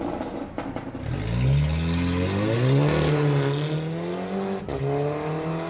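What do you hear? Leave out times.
Volkswagen Golf GTI's turbocharged four-cylinder accelerating hard away, the engine note climbing through the revs and dipping briefly at three upshifts before climbing again.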